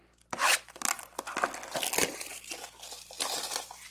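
Plastic wrapping being torn and crinkled off a sealed box of baseball cards, in a string of irregular rips and crackles.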